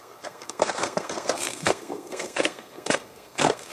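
Stanley knife cutting through aluminium-foil flexible duct, the foil crinkling in an irregular run of crackles and clicks.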